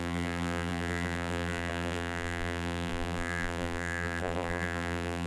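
Birds calling several times, short calls over a steady low hum, with two sharp clicks close together about four seconds in.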